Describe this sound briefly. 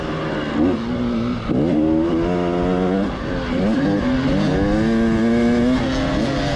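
Dirt bike engine revving hard, its pitch climbing and dropping again and again as the rider works the throttle and gears, over steady wind noise on the helmet camera's microphone.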